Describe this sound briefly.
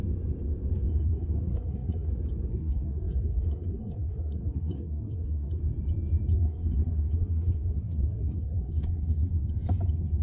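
Low, steady rumble of a car's engine and tyres heard from inside the moving car.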